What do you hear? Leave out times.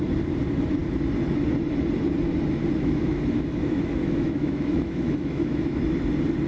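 Cabin noise of a Boeing 737-800 taxiing: its CFM56-7B turbofan engines at low taxi thrust and the rolling airframe make a steady low rumble and hum.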